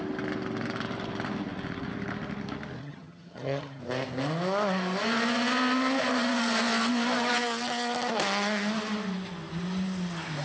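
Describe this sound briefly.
Rally cars driven hard through corners one after another: engines revving up and down through gear changes, with tyre squeal as they slide.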